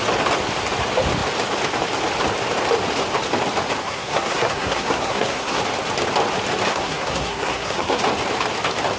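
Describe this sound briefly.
Steady rain, with drops dripping from the roof edge overhead: an even hiss laced with many small drop hits.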